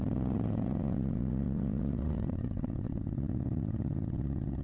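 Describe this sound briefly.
Triumph Scrambler 1200 XC's 1200 cc parallel-twin engine under way.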